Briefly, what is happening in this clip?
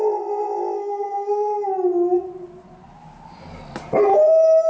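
Alaskan Malamute howling in long, drawn-out notes that step between pitches, set off by a passing ambulance.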